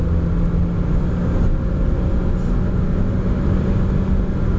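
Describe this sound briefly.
Cabin sound of a 2014 Audi A3's 1.4 TFSI turbocharged four-cylinder engine pulling at full throttle at high speed.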